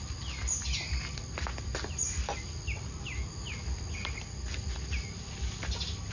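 Small birds chirping: a run of short falling chirps, several in quick succession through the middle, with a few sharp clicks over a steady low rumble.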